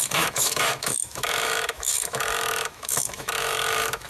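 Ratchet wrench clicking in short runs, stroke after stroke, as it tightens the oil filter housing cap on a BMW N55 engine.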